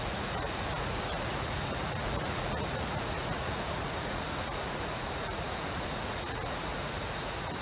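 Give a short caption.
Rainforest insect chorus.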